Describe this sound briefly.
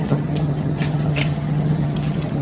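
Silicone spatula pressing and smoothing a sticky sesame-seed and sorghum mixture into a parchment-lined glass baking dish: irregular light scrapes, clicks and crinkles of the seeds and parchment paper, over a steady low hum.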